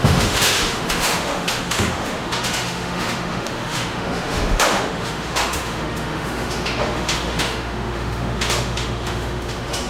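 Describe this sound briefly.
Busy commercial galley kitchen: frequent knocks, clatter and door-like bangs over a steady low hum of machinery.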